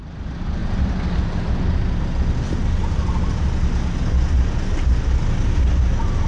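BMW R1200GS boxer-twin engine running with a steady, pulsing low rumble that fades in over the first second.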